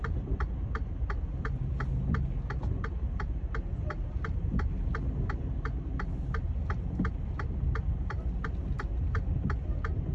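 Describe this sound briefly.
Semi-truck cab's diesel engine running at low speed with a steady low rumble, briefly rising a couple of times.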